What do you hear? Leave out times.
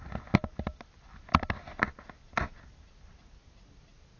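Subway train running through a tunnel.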